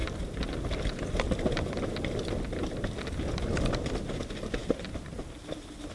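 Specialized Enduro mountain bike rolling down a rough dirt and snow singletrack: a low tyre rumble with frequent clicks and rattles from the bike, easing off near the end.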